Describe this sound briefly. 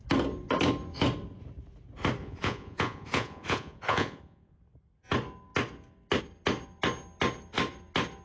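Repeated hammer blows on the top of a 3-inch-lift coilover strut assembly, driving its upper mount up into the strut-tower holes it is too tall to slip into.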